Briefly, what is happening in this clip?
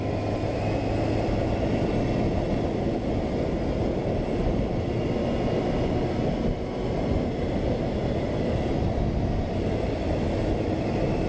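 Steady, heavy wind rush on the camera of a moving motorcycle, with the engine note of a Yamaha FZR600R inline-four faintly underneath, its whine rising and falling gently with the throttle.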